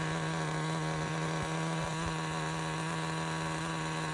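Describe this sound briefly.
Traxxas Jato's nitro glow-plug engine idling with a steady high-pitched buzz.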